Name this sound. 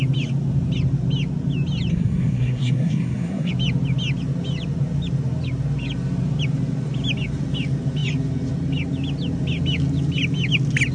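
chicken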